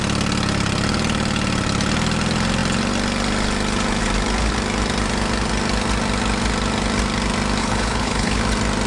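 Cat D6 9U bulldozer's diesel engine running steadily, fading in at the start with no revving.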